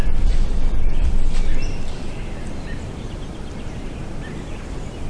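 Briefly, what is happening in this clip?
Outdoor woodland ambience.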